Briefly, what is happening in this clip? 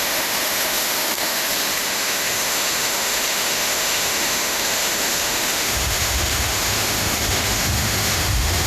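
Heavy rain pouring down on a street, a steady hiss.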